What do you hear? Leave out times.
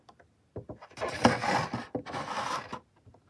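Plastic blister packaging and its cardboard backing card rubbing and crinkling in the hand as the toy package is turned over, in irregular bursts with short pauses between them.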